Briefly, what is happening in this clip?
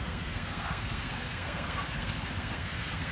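Steady hiss of city traffic on wet, snowy streets, with a low rumble underneath.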